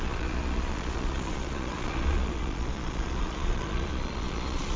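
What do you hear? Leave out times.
City road traffic: the deep rumble of a diesel double-decker bus passing.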